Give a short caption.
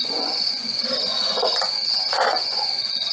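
Night insect chorus of crickets, a steady high pulsing chirr, with scattered knocks and scuffs from two elephants sparring head to head.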